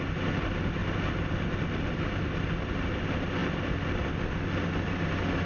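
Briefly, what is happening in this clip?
Motorcycle engine running while riding through town.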